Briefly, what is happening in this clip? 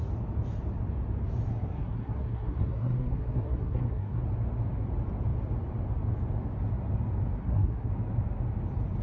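Steady road and engine noise heard inside a moving car's cabin: a low, even rumble of tyres and engine.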